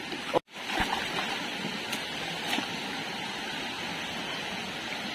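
Shallow stream water running over rocks, a steady rush with a few faint ticks and small splashes. The sound cuts out briefly about half a second in.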